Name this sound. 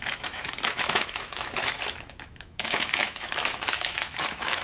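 chip bag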